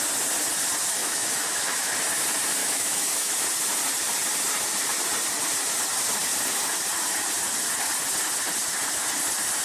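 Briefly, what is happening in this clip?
Tractor-driven multi-crop thresher running: a loud, steady rushing hiss, strongest in the high range.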